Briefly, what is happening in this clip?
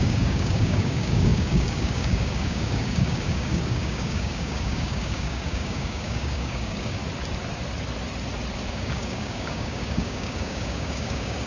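Heavy rain falling steadily on pavement.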